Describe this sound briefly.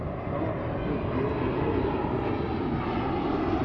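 Boeing 787 Dreamliner's twin turbofan engines passing during a low banking display pass.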